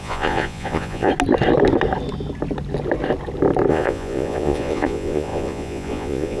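Water slapping and lapping against a small fiberglass boat's hull, with irregular knocks and thumps on the boat, loudest about a second in, over a steady low rumble.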